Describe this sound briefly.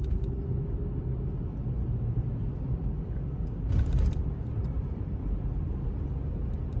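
Car engine and road rumble heard from inside the cabin as the car pulls away from a standstill.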